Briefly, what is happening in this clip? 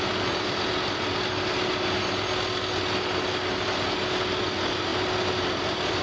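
Steady, even drone of heavy construction machinery running, with a constant mid-pitched hum over it.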